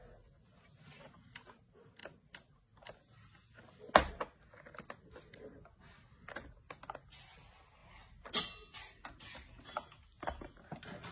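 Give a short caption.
Irregular clicks and light knocks of a hand handling the hard plastic body of a Proscenic M7 Pro robot vacuum.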